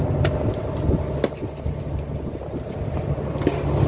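Fishing boat's engine running steadily, with a few sharp clicks and knocks of handling on deck.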